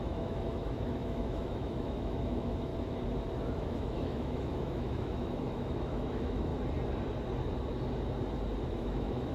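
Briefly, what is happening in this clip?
Indoor skydiving wind tunnel running: the fans and rushing air make a steady, loud rumble with a faint steady hum riding on it, heard from outside the glass flight chamber.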